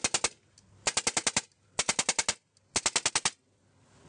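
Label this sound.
BB gun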